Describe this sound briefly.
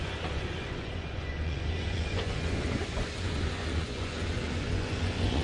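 Semi-truck's diesel engine running steadily at idle, a constant low rumble.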